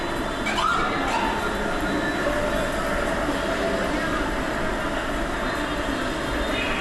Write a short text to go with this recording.
museum folkwang, essen: »eine einstellung zur arbeit«, videoinstallation von antje ehmann/harun farocki